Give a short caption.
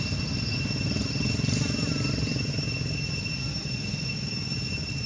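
Steady low rumble of outdoor background noise.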